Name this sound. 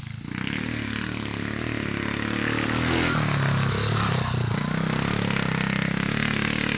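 motorcycle engine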